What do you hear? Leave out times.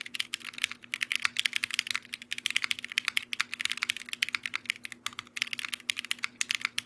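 Continuous fast typing on a Ginkgo65 65% mechanical keyboard with Hades linear switches, GMK keycaps, a polycarbonate plate, silicone gaskets and case foam: a dense stream of key strikes broken by a few brief pauses.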